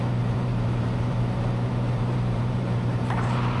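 Steady drone of a Cessna 182's piston engine and propeller in flight, heard inside the cabin.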